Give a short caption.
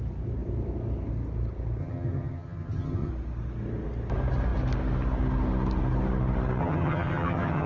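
A steady low engine hum, with faint siren-like wails gliding in pitch.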